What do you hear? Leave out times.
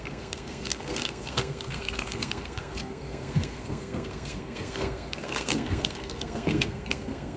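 Clear plastic zip-lock bag crinkling and crackling as it is handled, a scatter of faint, irregular crackles.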